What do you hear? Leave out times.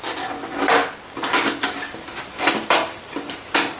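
Hard plastic motorcycle side cover being handled and pressed into place by hand: faint clicks.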